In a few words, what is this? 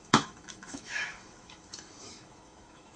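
glass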